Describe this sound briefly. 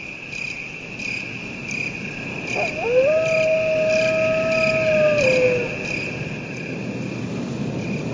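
Night ambience of crickets chirping steadily, fading in from silence.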